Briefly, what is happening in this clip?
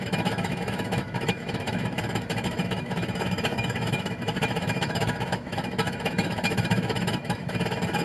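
Microwave oven running: a steady hum and whir with a grainy rattle.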